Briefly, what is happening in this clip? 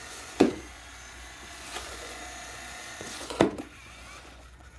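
Small electric motors of a basswood robot kit whirring as its spinning wooden blade and wheels run, with a series of sharp knocks as the blade strikes a box.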